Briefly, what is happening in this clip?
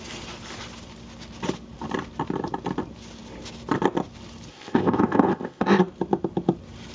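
Gloved hands handling a Bafang e-bike hub motor as its side cover is worked off: scattered knocks and clicks of the metal housing and parts.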